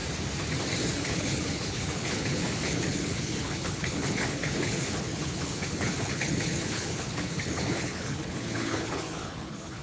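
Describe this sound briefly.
Freight train of container-laden flatcars rolling past close by.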